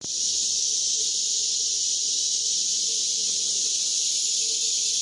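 Steady high-pitched chorus of insects, cutting in suddenly about a third of half a second in.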